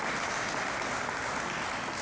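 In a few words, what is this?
applause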